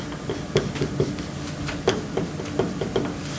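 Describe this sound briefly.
Felt-tip whiteboard marker dabbing out a dashed line on a whiteboard.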